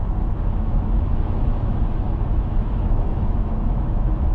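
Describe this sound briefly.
Steady low road and engine noise inside the cabin of a BMW 730d diesel saloon cruising at motorway speed.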